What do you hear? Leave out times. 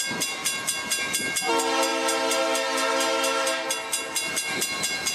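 Leslie RS-3L three-chime air horn on a Norfolk Southern EMD SD40-2 sounding the grade-crossing signal: long, long, short, long.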